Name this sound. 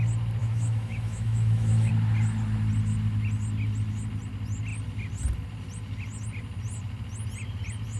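engine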